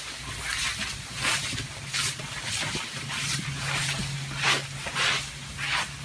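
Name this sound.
rustling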